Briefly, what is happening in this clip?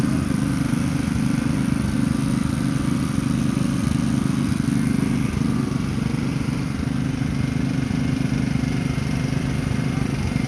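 1998 Yamaha R6 race bike's inline-four engine idling steadily through an aftermarket PowerTech exhaust can.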